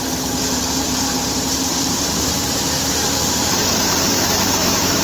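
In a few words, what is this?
thresher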